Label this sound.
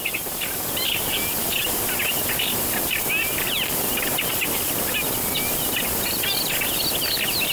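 bird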